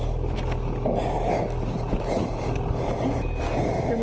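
Ski-Doo two-stroke E-TEC snowmobile engine idling steadily, with its reverse warning beeper starting a short high beep near the end.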